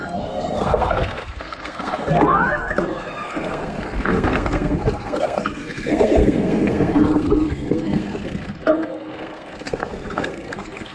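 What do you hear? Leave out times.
Giant Reign E+ enduro e-mountain bike ridden down a trail: tyres rolling over dirt and roots, with the frame and chain rattling and many short knocks.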